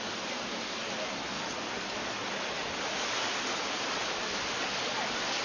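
Steady rush of rough inlet waves and surf, growing a little louder about halfway through.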